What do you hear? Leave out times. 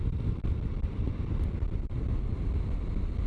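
Riding wind buffeting a chest-mounted GoPro on a Yamaha MT-09 Tracer at road speed, with the bike's three-cylinder engine running steadily underneath.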